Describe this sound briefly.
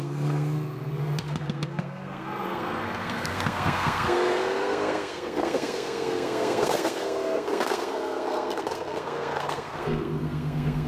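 Several cars pulling out one after another and accelerating away, their engines revving up and dropping back again and again, among them McLaren twin-turbo V8 supercars.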